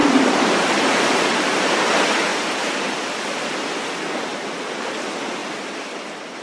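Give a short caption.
Wind rushing through bare trees and over the microphone, swelling and easing in gusts.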